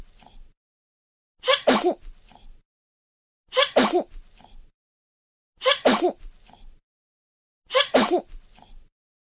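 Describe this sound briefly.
A baby sneezing.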